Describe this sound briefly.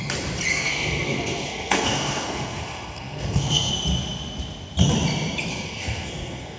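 Badminton rally.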